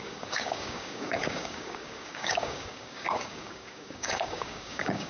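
Hands landing softly on the floor during springing kneeling push-ups: quiet short taps and scuffs, about seven in a row at roughly one a second.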